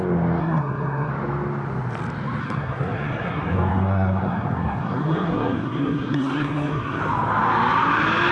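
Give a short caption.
Drift car engine idling steadily.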